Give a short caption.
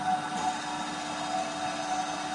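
Rockwell Model 14 band saw running with no load, a steady motor hum and blade whir.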